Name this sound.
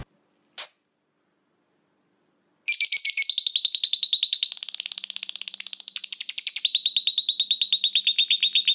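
lovebird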